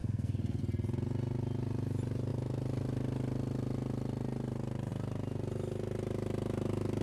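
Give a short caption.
Side-by-side UTV engine running steadily at low, near-constant revs as the vehicle crawls over rock, its pitch rising and dipping only slightly.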